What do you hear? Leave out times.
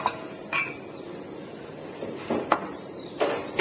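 Metal cocktail shaker tins and a glass being handled on a counter: scattered clinks and knocks.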